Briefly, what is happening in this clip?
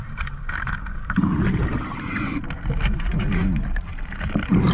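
Underwater sound: a steady low rumble with scattered sharp clicks.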